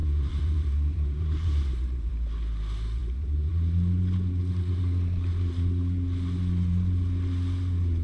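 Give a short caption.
Jet ski engine running under way.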